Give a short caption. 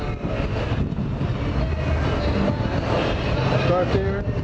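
Steady low rumble of passing street traffic, with faint voices now and then.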